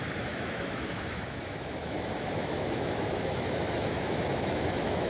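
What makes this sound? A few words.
stream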